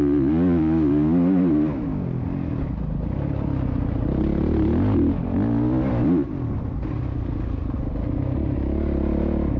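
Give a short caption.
Honda dirt bike's four-stroke engine heard from on board, its note climbing and falling over and over as the throttle is opened and closed, with brief drops when the throttle is shut off.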